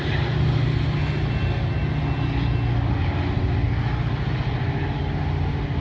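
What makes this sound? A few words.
train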